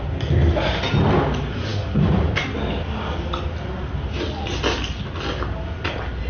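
A person eating lobster meat, with chewing and mouth smacks and a string of short sharp clicks from shell and utensils against plates.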